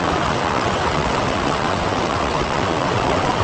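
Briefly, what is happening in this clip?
Small mountain stream running over rocks: a steady, even rush of flowing water.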